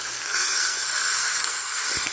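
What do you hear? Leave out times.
Lego bricklayer prototype running.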